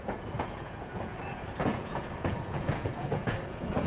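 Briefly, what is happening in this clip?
Moving passenger train coach heard from its open doorway.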